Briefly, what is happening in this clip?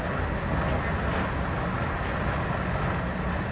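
Walt Disney World Resort monorail running along its beamway, heard from inside the car: a steady low rumble with a faint steady high whine above it.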